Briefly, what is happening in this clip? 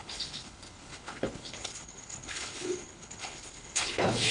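Scattered knocks, taps and footsteps as household things are handled and set down.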